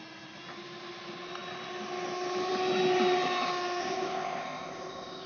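Twin 70 mm ten-blade electric ducted fans of a model CRJ 700 jet on its takeoff run: a steady whine with a rushing hiss. It grows louder as the model approaches, is loudest about three seconds in as it passes close by, then fades, the pitch dropping slightly as it goes past.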